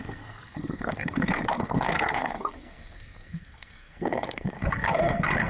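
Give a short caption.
Scuba diver breathing underwater through a regulator.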